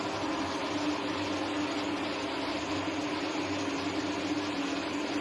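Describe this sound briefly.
KLTM60 mist cannon running, its fan blowing a steady jet of water mist: an even rushing noise with a constant hum underneath.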